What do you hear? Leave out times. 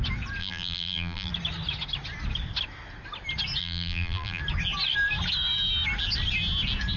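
Many small songbirds chirping and calling together.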